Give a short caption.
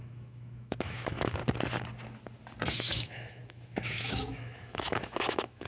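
Clicks, knocks and rubbing of a handheld phone being moved around.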